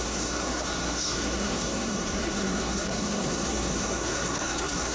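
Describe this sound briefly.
Strawberry-rhubarb jam bubbling at a full boil in a stainless steel pot, stirred slowly with a wooden spoon, with scattered light knocks of the spoon against the pot over a steady hum.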